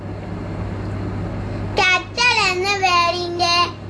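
A young girl singing in long held notes, starting about halfway in after a pause in which only a steady low hum is heard.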